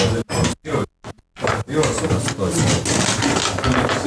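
Backgammon checkers clicking against the board as a move is played, a quick run of sharp clicks, denser in the second half.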